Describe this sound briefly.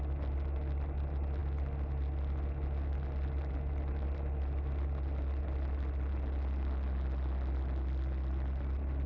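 Arctic Cat ATV engine running steadily under way, with a rushing hiss over it.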